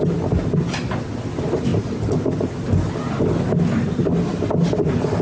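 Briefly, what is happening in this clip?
Audience applauding: a dense spatter of claps.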